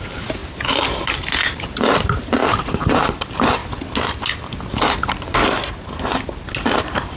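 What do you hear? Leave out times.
Close-up eating sounds: irregular crisp crunches and chewing, as raw vegetables are bitten and chewed.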